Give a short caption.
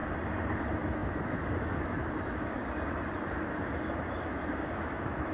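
BNSF intermodal freight train cars rolling past: a steady rumble and rush of wheels on rail.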